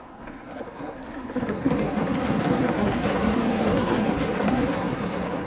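Members of the house applauding in approval, a dense clatter that swells about one and a half seconds in, holds, then dies away just before the speech resumes.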